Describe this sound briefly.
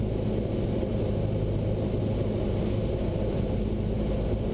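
Cessna 172's piston engine and propeller running steadily, heard from inside the cabin as the plane descends toward the runway.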